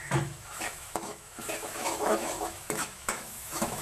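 Metal spoon stirring and scraping a tomato masala with freshly added spices in a pan while the paste sizzles, with a few sharp clinks of the spoon against the pan.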